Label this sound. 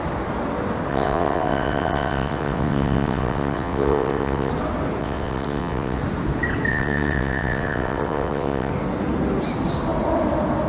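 creek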